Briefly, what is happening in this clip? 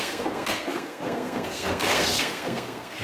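Bare feet and bodies knocking, stepping and scuffing on a wooden floor.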